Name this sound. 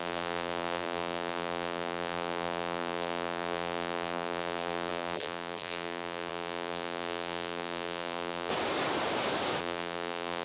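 crossbow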